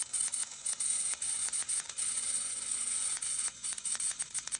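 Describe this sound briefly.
Wire-feed welding arc burning steadily: a continuous hissing crackle with many brief dips as the wire shorts and re-strikes.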